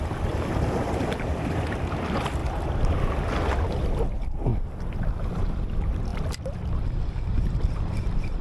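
Wind buffeting the microphone over small waves lapping at the shore. Near the end a spinning reel (a Ryobi HP 1000) is cranked, giving a faint regular ticking a few times a second; its owner calls the reel rough.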